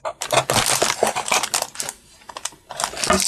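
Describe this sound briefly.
Clear plastic wrapping crinkling in irregular bursts as a plastic-wrapped pencil case is handled and lifted out of a cardboard box.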